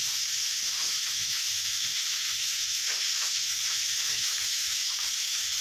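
Chicken thigh pieces sizzling in oil and dark soy sauce in a hot pan: a steady frying hiss with small scattered crackles.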